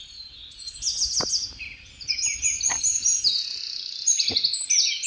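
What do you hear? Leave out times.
Small birds chirping and trilling continuously, in quick repeated notes. A few light clicks or taps sound through it.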